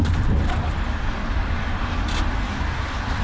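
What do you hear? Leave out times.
Motor coach driving on a motorway, heard inside the passenger cabin: a steady low rumble of engine and tyres.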